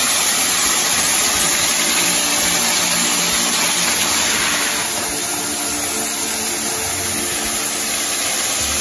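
Steady rushing of a 25 m tiered waterfall, water pouring over rock into a pool, an even unbroken hiss.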